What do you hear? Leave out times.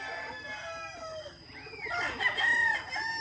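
A large flock of roosters and hens: roosters crowing again and again, several crows in turn and some overlapping, with clucking in between.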